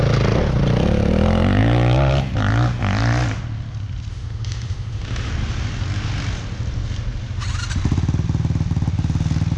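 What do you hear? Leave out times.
ATV (quad) engines running and being revved as they are ridden, the pitch rising and falling again and again over a steady low drone.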